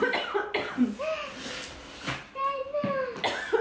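A toddler's voice babbling and vocalizing in high, gliding tones, with a short cough in between.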